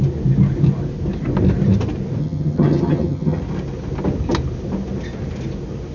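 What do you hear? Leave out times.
Sleeper train carriage running at speed, heard from inside: a steady low rumble of wheels on the rails with scattered clicks and knocks from the track and carriage.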